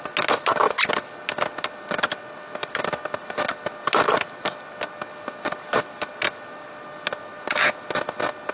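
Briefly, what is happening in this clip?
Small clicks, taps and scrapes of hands handling wires and a small circuit board inside a metal amplifier chassis, with a few louder brief scrapes spread through.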